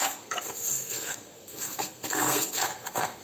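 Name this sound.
spoon scraping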